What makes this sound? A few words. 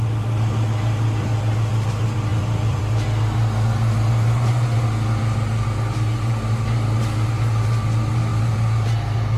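car engine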